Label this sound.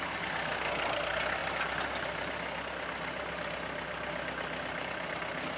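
tractor engine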